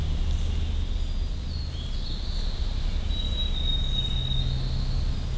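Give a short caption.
Woodland ambience: a steady low rumbling noise.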